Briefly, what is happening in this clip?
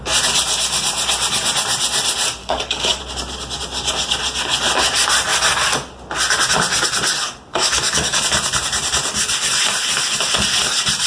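Small wooden piece being sanded by hand with 150-grit sandpaper: quick back-and-forth scratching strokes.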